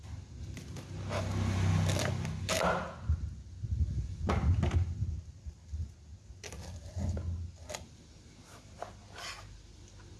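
Kitchen knife chopping a corn cob into pieces on a wooden cutting board: irregular knocks of the blade going through the cob and striking the board, the loudest about three seconds in.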